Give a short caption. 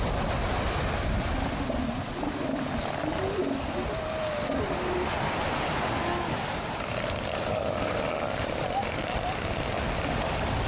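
Surf washing on the beach with wind on the microphone, mixed with wavering calls from male northern elephant seals sparring. The calls come in several spells.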